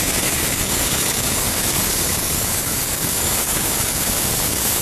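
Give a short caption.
Nozzle of a COMMANDO dry ice blasting machine hissing steadily as it blasts dry ice in compressed air to strip asphalt buildup from paving equipment.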